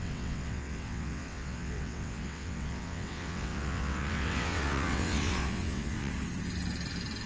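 A motor vehicle's engine running steadily, with a swell of passing-vehicle noise that builds and fades about three and a half to five and a half seconds in.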